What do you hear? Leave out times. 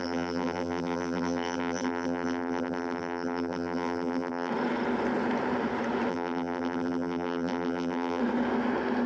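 Segway Ninebot Max G2 electric scooter riding steadily along a paved path: a constant hum from the motor over the rush of tyres on the asphalt.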